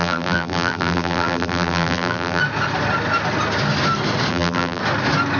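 Massey Ferguson 1035 tractor's three-cylinder diesel engine running steadily under way, heard loud from the driver's seat.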